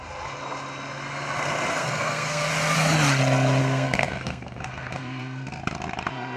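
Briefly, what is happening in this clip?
Rally car engine at high revs.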